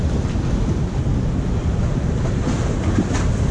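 Waves washing and splashing against the rocks of a jetty, with wind rumbling on the microphone.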